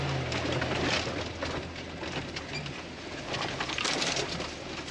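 Off-road 4x4's engine running steadily, with stones and gravel crunching and cracking under the tyres.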